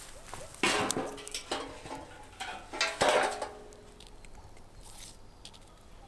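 A stainless steel bowl knocked and tipped over with a wooden stick, clanging twice, about a second in and again about three seconds in, each time ringing on briefly, with lighter knocks of the stick between.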